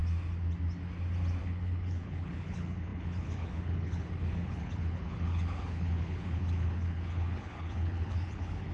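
Sydney Trains Tangara electric train approaching along the platform, a steady low hum that eases slightly near the end, with faint short bird chirps above it.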